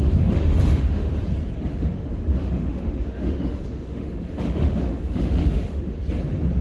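Ride noise inside a moving R68 New York City subway car: a steady low rumble of steel wheels on the rails, broken by a few brief bursts of clatter.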